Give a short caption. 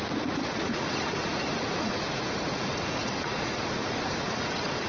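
Steady hiss of underwater ambience.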